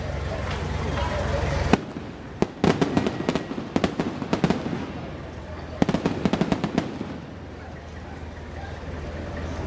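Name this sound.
fireworks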